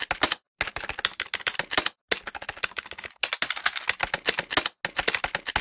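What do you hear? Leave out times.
Rapid, hammering typing on a full-size desktop computer keyboard: a dense clatter of key clicks, broken by three brief dead-silent gaps.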